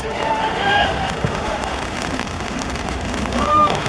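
Players and spectators shouting and calling across an outdoor football pitch, loudest near the start and again just before the end, with no clear words.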